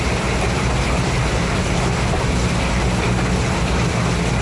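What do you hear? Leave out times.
Steady rain falling, an even, unbroken hiss with no thunder.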